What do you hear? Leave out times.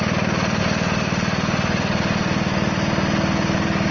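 Single engine of an MTD Lawn Flite 11 HP ride-on lawn tractor running steadily at an even speed.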